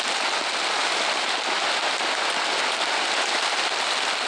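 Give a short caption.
Heavy hail mixed with rain pelting down: a steady, dense hiss made of countless tiny impacts.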